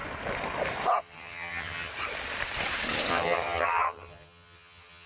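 A dog barking a few times over a loud, steady rushing noise that cuts off abruptly about a second in, returns, and drops away about four seconds in.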